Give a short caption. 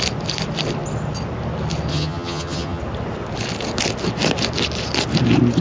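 Fillet knife cutting into a mangrove snapper behind the gill plate: a run of small crackling clicks and scrapes as the blade saws through scales and bone, in two spells with a pause between.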